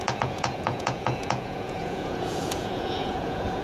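A hotel room heating-and-cooling wall unit's control panel beeps with each rapid press of the temperature-down button, about nine short beeps in quick succession, lowering the setpoint from 90. The beeps stop about one and a half seconds in, leaving the unit's fan running steadily in heating mode.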